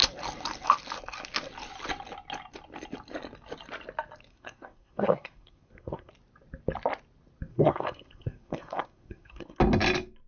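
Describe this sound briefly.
Close-miked mouth sounds of eating battered fried food.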